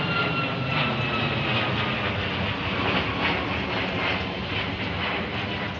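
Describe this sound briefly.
Boeing 737 MAX 9's two CFM LEAP-1B turbofans at takeoff power as the jet climbs out overhead: a loud roar with a high buzzing tone that slowly falls in pitch as the plane passes.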